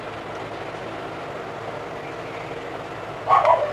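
A dog barks once near the end, a short bark over a low, steady background.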